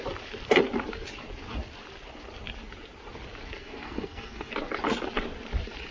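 Mountain bike tyres rolling over dry fallen leaves and dirt on a woodland trail, with crackling and the bike rattling in short clicks; a louder knock comes about half a second in and a burst of clicks about four and a half seconds in.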